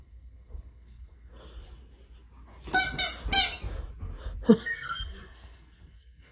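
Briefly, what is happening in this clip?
Rubber squeaky toy squeezed in a dog's mouth.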